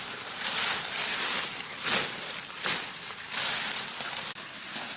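Long grass and dry leaves rustling as hands push through and pull at a dense clump of grass, in a series of irregular bursts.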